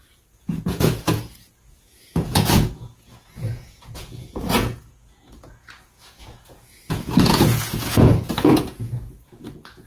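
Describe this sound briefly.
Handling noise as fuel-line clamps are taken off a freshly glued subwoofer assembly: a string of short rustling scrapes and knocks.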